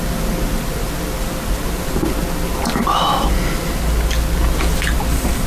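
A man sipping beer from a glass, then swallowing and making small wet mouth clicks and lip smacks as he tastes it.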